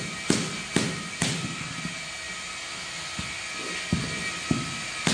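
Hand mallet tapping a large porcelain floor tile down into its mortar bed, sharp strikes about two a second that pause in the middle and start again about three and a half seconds in.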